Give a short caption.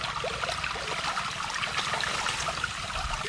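Hands sloshing and trickling through shallow muddy water, with a few sharper splashes.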